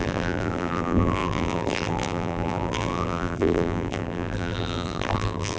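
A siren wailing, its pitch sliding slowly down and back up over a few seconds, twice. A few short sharp taps or knocks sound over it, the loudest shortly before the end.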